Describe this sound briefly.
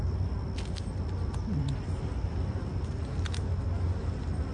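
Honeybees buzzing around an open hive over a steady low background rumble.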